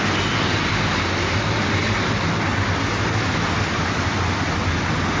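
EMD diesel locomotive of an approaching metre-gauge train, a steady low engine drone under an even rushing background noise.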